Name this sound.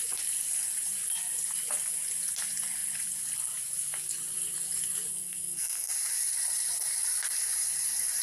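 frying food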